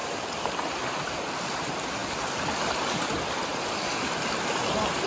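Fast-flowing river water rushing over rocks in rapids: a steady, even rush of water.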